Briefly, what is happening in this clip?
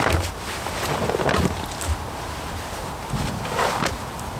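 Deer hides being laid and thrown down onto a bed of bare logs: the skins rustle and flap.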